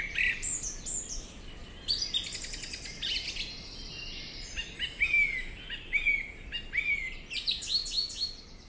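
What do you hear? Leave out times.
Several songbirds singing together, a steady overlapping stream of chirps, fast trills and rising and falling whistles.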